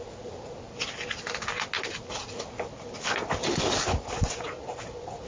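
Pages of a thick paperback workbook being leafed through by hand: quiet paper rustling and light clicks, thickest about four seconds in, with two soft thumps as the pages settle.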